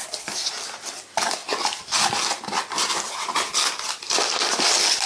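Crumpled packing paper rustling and crinkling as hands rummage through it in a cardboard box. It comes in irregular bursts and is loudest near the end.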